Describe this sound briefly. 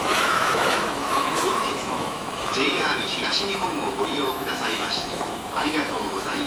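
Electric commuter train pulling out of a station.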